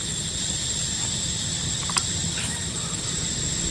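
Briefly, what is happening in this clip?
Outdoor woodland ambience: a steady high insect buzz.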